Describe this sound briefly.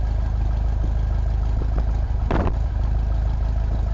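Single-engine light aircraft's piston engine and propeller running steadily at low power, with a heavy low rumble from a camera mounted outside on the tail.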